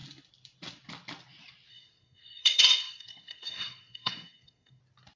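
Stainless steel cake tin and plate clattering and scraping as the tin is handled and tipped over, with one sharp metallic clank that rings briefly about two and a half seconds in, among lighter knocks.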